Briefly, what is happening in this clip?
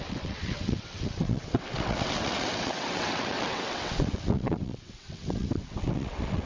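Small waves breaking and washing up onto a sandy beach, with wind buffeting the microphone in gusts.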